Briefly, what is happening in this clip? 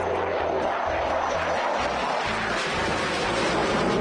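F-16 fighter jet flying past.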